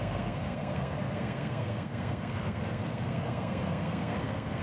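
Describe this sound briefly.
Road traffic passing close by: bus and motorcycle engines running steadily.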